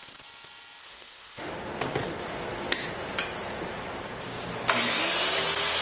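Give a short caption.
Woodworking power tools in a series of cuts.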